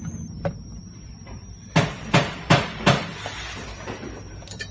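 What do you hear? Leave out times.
Sharp plastic clicks and knocks from hands and a screwdriver working on a massage chair's main circuit board, its connectors and housing.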